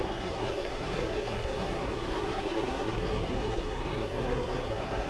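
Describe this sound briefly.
Aprilia RSV4's V4 engine through an SC-Project full exhaust system, heard from the rider's seat.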